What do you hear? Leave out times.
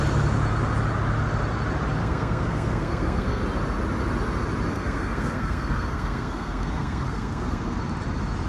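Road traffic beside a sidewalk: cars driving past.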